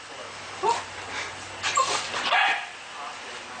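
A dog giving a few short barks, the loudest and sharpest about two and a half seconds in.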